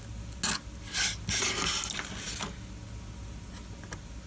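A sharp click, then about two seconds of scraping and tapping as small repair tools work against the opened iPhone 6s's internals and the desk, over a low steady hum.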